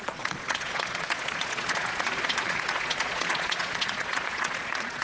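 Applause from the crowd and players, many hands clapping at once. It builds to its fullest around the middle and eases a little near the end.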